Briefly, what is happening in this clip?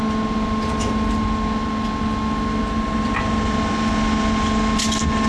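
A steady machine hum with a few fixed tones, growing slightly louder. Several light clicks and taps sound over it.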